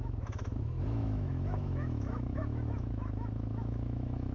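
BMW R1200GS boxer-twin engine running at low revs, its pitch dipping and rising about a second in, while stray dogs bark repeatedly.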